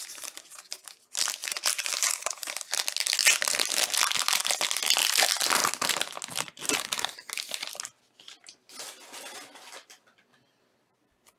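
Plastic wrapper of a Panini Obsidian soccer trading-card pack being torn open and crumpled in the hands. Dense crackling starts about a second in, is loudest in the middle, and thins to a light rustle before stopping near the end.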